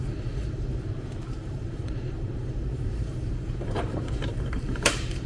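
Steady low mechanical hum of running machinery, with a few small clicks and one sharper click about five seconds in as a plastic spray wand and its hose are handled.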